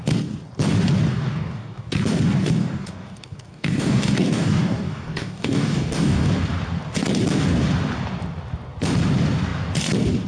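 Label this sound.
fireworks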